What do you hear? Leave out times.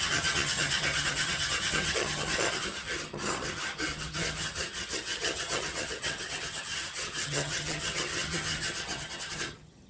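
Black pastel pencil scratching over textured pastel mat paper in rapid back-and-forth shading strokes, faint and steady.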